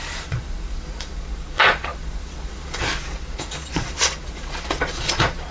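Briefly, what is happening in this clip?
Handling knocks and clicks on a workbench as the metal chassis of a Tandberg Sølvsuper 11 radio amplifier and its parts are picked up and moved.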